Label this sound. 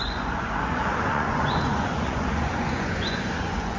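road traffic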